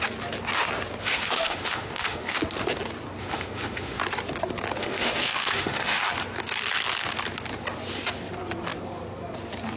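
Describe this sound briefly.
A sharp click.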